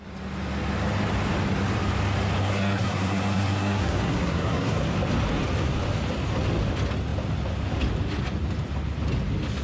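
John Deere tractor engine running steadily under load while pulling a Krone Big Pack large square baler, with the baler's machinery noise mixed in. The sound drops out briefly just after the start, then carries on evenly.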